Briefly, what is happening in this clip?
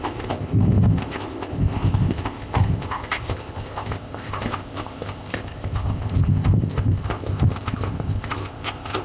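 A blue roan mare's hooves crunching and clopping on gravel as she is walked on a lead, in an uneven run of sharp steps, with the handler's boot steps among them. A few louder low thuds come through.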